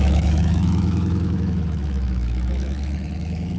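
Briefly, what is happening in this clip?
Lola race car's engine running as the car drives slowly past at close range.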